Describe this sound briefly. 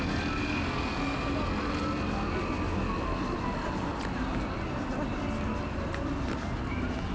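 Busy city street at a crosswalk: a steady low rumble of traffic, with the voices of passing pedestrians.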